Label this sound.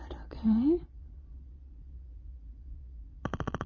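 test sounds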